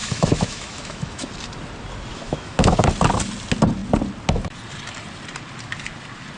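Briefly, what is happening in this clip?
Rocks knocking against each other as loose stones are lifted and shifted on a rubble pile: several clusters of sharp clacks with short pauses between.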